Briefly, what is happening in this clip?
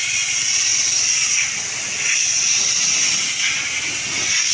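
High-pressure spray lance on a hose hissing as it throws a fine mist onto fruit trees.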